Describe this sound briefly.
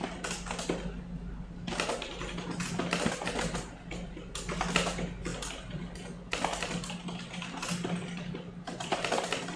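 Computer keyboard typing in fast runs of keystrokes.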